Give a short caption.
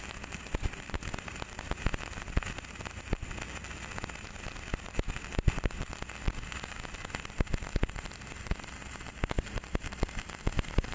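A MIG welding arc crackling continuously on steel, with frequent sharp pops through the crackle.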